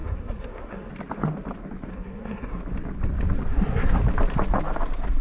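Electric mountain bike riding over rough, rocky ground: tyres and frame rattling and knocking on stones, with wind on the microphone. It gets louder over the second half.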